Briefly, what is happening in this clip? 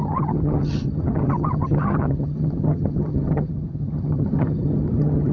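Wind buffeting the microphone in a steady low rumble.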